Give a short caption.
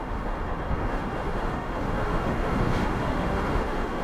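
Motorcycle riding steadily through a road tunnel at about 55 km/h, heard from the rider's position: a constant rush of wind, tyre and engine noise.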